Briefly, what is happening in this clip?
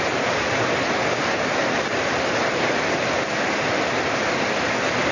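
Steady rain falling on a wet paved yard, an even hiss of drops splashing on the hard ground that never lets up.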